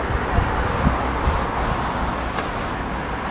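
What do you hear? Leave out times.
Road traffic: cars passing on a nearby road.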